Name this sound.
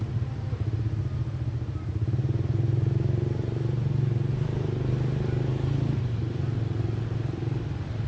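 vehicle engine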